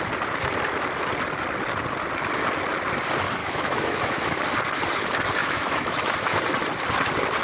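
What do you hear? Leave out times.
Steady rush of wind and road noise from a vehicle riding along a paved road.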